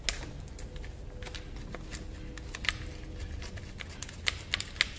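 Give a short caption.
Light, irregular clicks and taps of hand work on a small engine: an Allen screw is backed out and the plastic air-filter housing is rattled loose and pulled off the carburetor.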